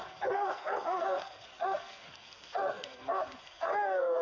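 A pack of bear hounds bawling and barking at the base of a tree with a black bear treed above them, short rapid barks overlapping from several dogs, with one long drawn-out bawl about four seconds in.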